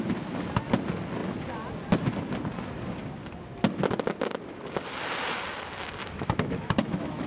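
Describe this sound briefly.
Fireworks display: repeated loud bangs of aerial shells bursting, in clusters, with crackling between them.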